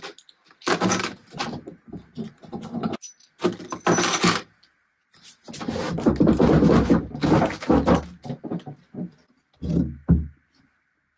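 Loose metal drawer knobs clattering into a plastic tub, in two bursts, then a wooden dresser drawer pulled out with a longer sliding scrape, followed by a few knocks of the wood as the drawer is lifted.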